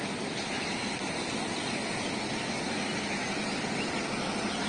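Steady outdoor rural background noise with faint high chirps.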